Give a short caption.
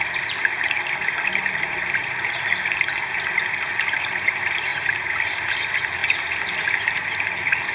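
Nature-ambience track: small birds chirping in rapid high trills over a steady rush of running water.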